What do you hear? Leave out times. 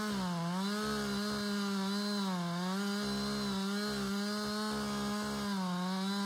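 Two-stroke Husqvarna chainsaw idling.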